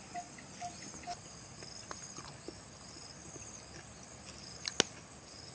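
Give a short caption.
Insects chirring steadily at a high pitch.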